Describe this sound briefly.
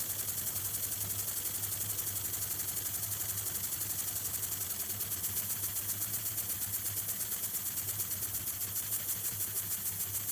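Small 3D-printed compressed-air engine running, its exhaust giving a fast, even beat of hissing puffs.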